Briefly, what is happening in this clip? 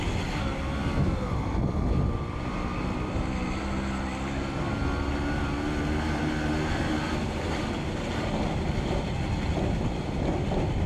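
Steady wind buffeting and rolling rumble from riding along town streets, with cobbled stretches.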